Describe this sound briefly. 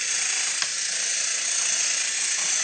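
Battery-powered toy train engine running around a wooden track, with a steady whirring of its small motor and gears.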